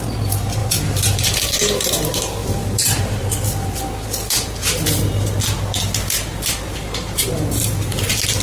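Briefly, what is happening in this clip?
Raw green banana being peeled: a knife scraping and cutting the thick skin, and strips of peel pulled and snapped off by hand, giving a string of short, crisp snaps and scrapes at irregular intervals.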